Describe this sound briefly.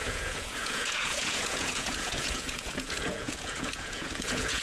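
Mountain bike riding fast down a dirt and root forest trail: tyres rolling over the ground with a steady low rumble, and the bike rattling and knocking over roots and bumps.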